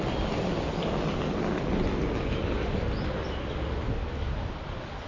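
Low rumble of a passing vehicle, fading about four and a half seconds in.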